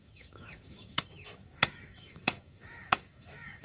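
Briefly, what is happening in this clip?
Sharp wooden knocks from a rolling pin working paratha dough on a wooden board: five in all.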